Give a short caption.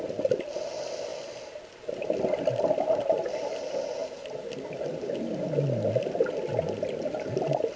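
A scuba diver's breathing through a regulator heard underwater.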